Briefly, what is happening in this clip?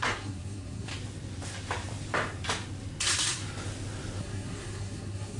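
A metal stepladder being handled and set in place: a string of light knocks and clanks.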